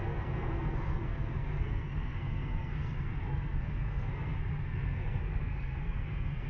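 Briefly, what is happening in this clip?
Cabin noise inside a Siemens Modular Metro train running through a tunnel: a loud, steady rumble of wheels and running gear.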